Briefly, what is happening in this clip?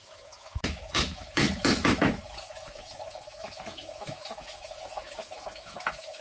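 Hammering on a bamboo kennel frame.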